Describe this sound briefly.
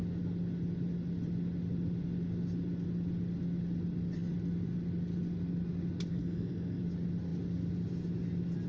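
Airliner cabin noise on descent: the steady low rumble of the jet engines and airflow heard from inside the cabin.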